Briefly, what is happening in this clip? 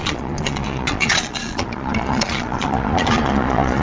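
Coins fed one after another into a Green P pay-and-display parking meter, each dropping through the slot with a sharp metallic click, over steady traffic noise.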